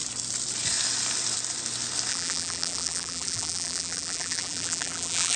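Pork chops sizzling as they sear in hot olive oil in a cast iron frying pan. The sizzle gets louder about half a second in and again near the end as more chops are laid into the oil.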